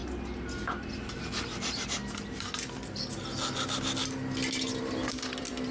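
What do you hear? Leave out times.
Hand tools working a small wooden frame.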